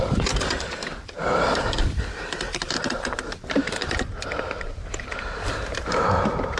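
Irregular rapid clicks and rattles from an electric mountain bike on a rough, rocky trail during a hard climb, with the rider's heavy breathing in long breaths about a second each.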